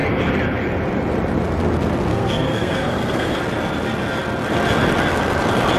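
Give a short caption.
Proton-M rocket climbing after liftoff, its engines giving a steady rumble. A voice comes through at intervals over the noise.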